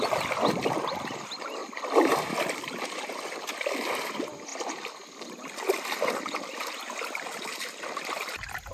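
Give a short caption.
Water splashing and trickling as someone wades through a shallow river, in uneven bursts.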